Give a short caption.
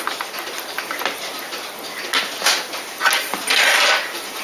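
Poljot Signal mechanical alarm-watch movement being handled, with scattered small clicks of the crown and works.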